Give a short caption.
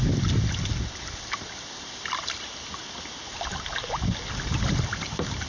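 Kayak paddling: a double-bladed paddle dipping and pulling through the river water, with small splashes and drips off the blades.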